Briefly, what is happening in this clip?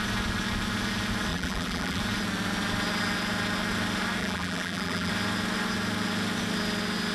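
Aphid X450 quadcopter's electric motors and propellers buzzing steadily, heard from its onboard camera.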